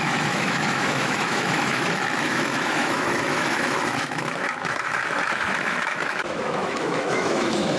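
Skateboard wheels rolling on a tarmac street, a steady rumble, with a run of clattering knocks from the board between about four and six seconds in.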